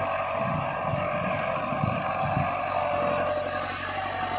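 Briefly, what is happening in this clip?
Massey Ferguson 375 tractor's diesel engine running steadily under load while it pulls a 13-tine cultivator set fully deep in the soil.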